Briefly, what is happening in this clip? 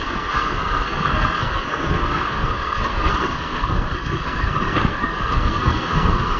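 Wind buffeting the microphone with a steady rush of water, aboard a Hobie Cat catamaran sailing in a strong wind.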